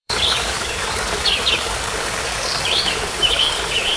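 Babbling forest stream with birds singing: a steady wash of running water, with short high chirps repeating every second or so. It starts after a brief silence.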